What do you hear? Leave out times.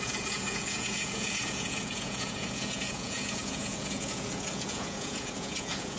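Hardened steel block dragging on a steel saw blade spinning on a turntable platter.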